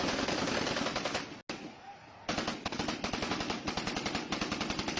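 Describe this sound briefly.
Automatic gunfire in long rapid bursts.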